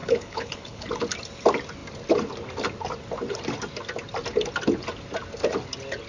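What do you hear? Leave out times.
Water lapping and trickling against a small boat's hull in small, irregular slaps, over a faint steady hum.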